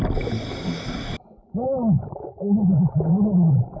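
A scuba diver's muffled voice underwater, heard through the regulator: drawn-out 'oh' exclamations that swoop up and down in pitch, about three of them in the second half. They are preceded by a loud rush of regulator breath and bubbles in the first second or so.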